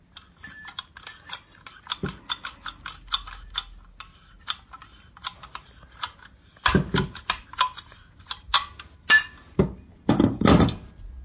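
One-handed bar clamp pressing nylon bushes into an aluminium throttle housing, its trigger clicking in a quick run of ratchet clicks, about two to three a second. Later come several louder knocks and clatters as the clamp and metal parts are handled and set down on the wooden bench.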